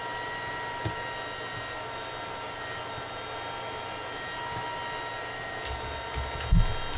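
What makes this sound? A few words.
machine hum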